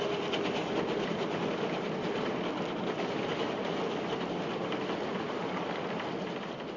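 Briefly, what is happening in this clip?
Steam locomotive running.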